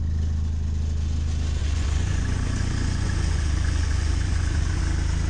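VW Golf Mk7 R's turbocharged 2.0-litre four-cylinder idling steadily, a little high with the air-conditioning on, with the exhaust rattling and buzzing over it: it sounds awful. The rattle comes from the rear silencer, whose internal baffles have broken loose and need welding.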